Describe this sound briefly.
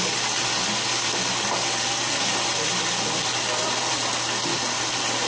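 Pork chops frying in a pan, a steady sizzle.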